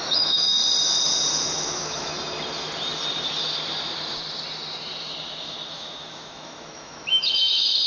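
High, steady insect-like chirring, as of crickets, in a quiet passage of a recorded track. A new layer of it comes in sharply about half a second in and again near the end, and it fades away in between.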